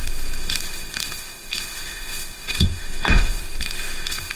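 Handling noise from a tractor halfshaft hub and greased bearing on a steel bench: a few sharp knocks and clicks, the loudest about three seconds in, over a low steady hum.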